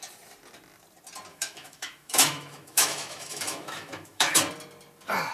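Steel bandsaw blade of a 1960s Boice-Crane 14-inch bandsaw scraping and clanking against the saw's table slot and blade guides as it is worked by hand into place. There are a few sharp rattles, the first about two and a half seconds in.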